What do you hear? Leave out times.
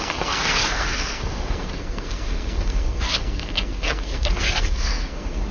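A backpack zipper being pulled.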